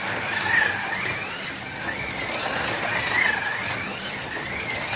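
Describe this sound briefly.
Two stock, non-magnet slot cars, a Fly Martini Porsche 911 and a Scalextric Jägermeister Porsche 911, running on reduced power around a figure-eight slot-car track.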